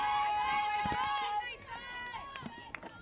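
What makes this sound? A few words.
voices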